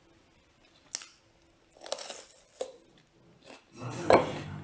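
Close-up chewing of raw red pepper: a few separate crisp crunches, getting louder near the end with one sharp loud crunch.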